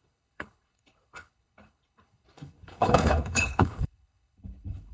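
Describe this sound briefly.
Knocks and clatter of things being handled in a kitchen.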